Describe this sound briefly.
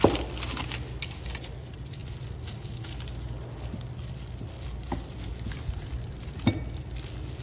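Rusty metal gear parts of a hand-cranked ice cream freezer being handled and pulled apart: a few sharp clicks and knocks of metal on metal.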